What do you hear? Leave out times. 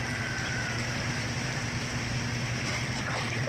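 Two-week-old ducklings peeping faintly over a steady low hum.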